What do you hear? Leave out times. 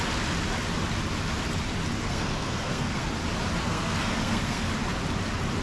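Water churning and rushing as a canal lock chamber floods, over a steady low engine hum.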